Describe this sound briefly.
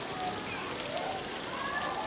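Steady rain falling, a constant hiss dotted with many small drop ticks, with faint indistinct voices in the background.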